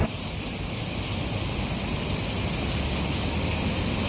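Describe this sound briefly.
Heavy rain pouring down with a steady hiss on leaves and pavement.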